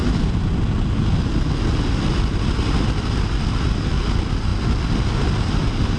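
Steady wind and riding noise from a BMW R1200RS motorcycle underway, picked up by a helmet microphone.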